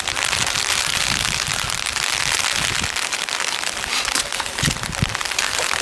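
Steady rain pattering: a dense run of small drop ticks over an even hiss.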